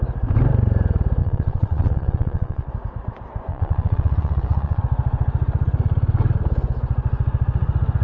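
Royal Enfield GT650's 648 cc parallel-twin engine running with a steady low pulsing beat, briefly quieter about two and a half seconds in before settling back.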